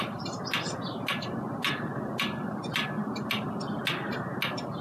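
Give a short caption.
Chinese pendulum wall clock (8-day or 31-day movement) ticking with a steady, even beat.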